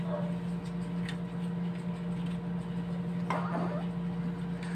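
Chopsticks picking at rice in a plastic container, giving a few light clicks and taps, over a steady low hum.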